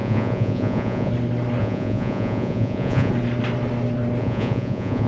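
Electric hair dryer, a hot-air brush, running steadily with a motor hum and rushing air, with a few brief rustles as it is moved through the hair.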